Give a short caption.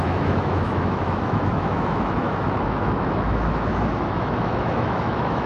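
Road traffic: a steady rumble of passing cars.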